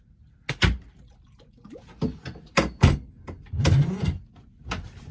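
Irregular knocks and bumps on a boat, about eight in a few seconds, as a man moves about the cockpit while playing a fish on a rod.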